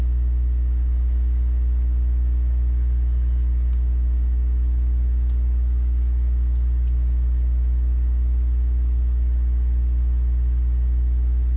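Steady low electrical hum, unchanging throughout, with a few faint ticks in the middle.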